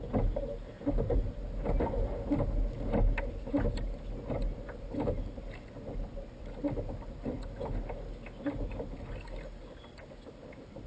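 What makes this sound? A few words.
kayak hull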